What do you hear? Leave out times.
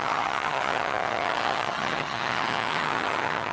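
Steady road traffic on a busy trunk road: a continuous roar of tyres and engines from lorries, vans and cars driving past.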